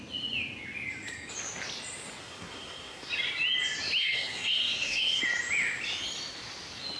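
Songbirds singing. The loudest is a phrase of about five quick, repeated, similar notes about halfway through.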